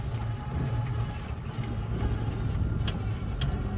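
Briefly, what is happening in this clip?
Wind and road rumble from riding in a small open-sided electric car, with scattered clicks and rattles.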